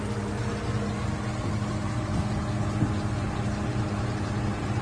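Pork in coconut milk simmering in a frying pan on a portable electric cooktop, over a steady low electric hum.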